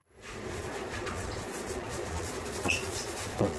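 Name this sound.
sprayer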